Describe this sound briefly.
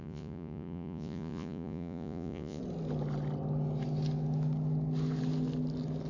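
An engine running steadily and growing louder.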